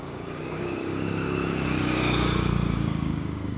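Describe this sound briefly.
Motorcycle engine running with road noise.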